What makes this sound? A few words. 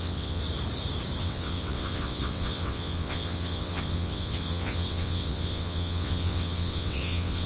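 insects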